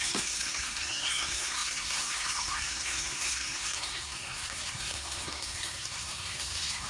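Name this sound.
water pouring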